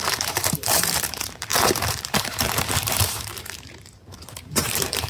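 Thin clear plastic packaging bag crinkling and crackling as a phone case is handled inside it. The crackles are loudest about one and a half seconds in, ease off for a moment near the end, then pick up again.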